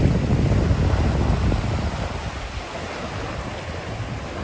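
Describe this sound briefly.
Small waves washing onto a sandy beach, with wind rumbling on the microphone.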